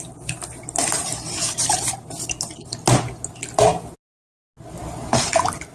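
A big spoon mashing soaked tamarind pulp in water: irregular wet squelching and dripping, with two sharp knocks about halfway through.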